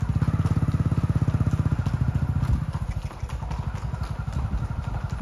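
An engine running at a steady speed with a fast, even putter, easing off a little about three seconds in.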